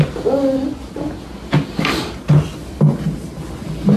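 A series of light knocks and bumps from a small wooden chair as a toddler climbs onto it, the loudest about three seconds in. A brief wavering vocal sound comes early on.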